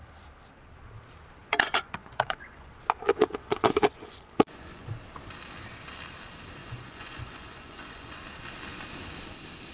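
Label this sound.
gas stove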